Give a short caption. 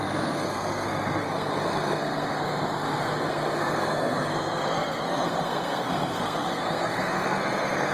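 Airbus A320 jet engines running as the airliner taxis: a steady roar that grows slightly louder over the stretch.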